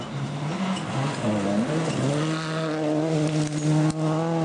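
Škoda Octavia rally car sliding through a gravel corner, its engine note jumping and dipping in the first two seconds, then holding a steady strong note as it accelerates away flat out. Tyres scrabble on loose gravel, with a few sharp ticks of stones.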